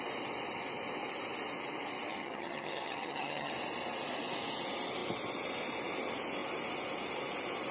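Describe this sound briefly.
1949 Spit-Fire A-100 alcohol blow torch burning with a steady hiss of its flame.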